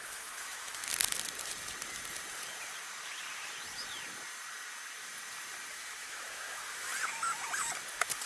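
Steady background hiss with a faint, constant high tone through it. A few faint, scratchy clicks come about a second in, and a cluster of them from about seven seconds in.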